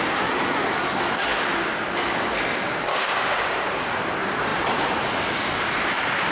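Ice hockey play: a steady wash of skates and rink noise with several sharp clacks of sticks and puck, the loudest about three seconds in.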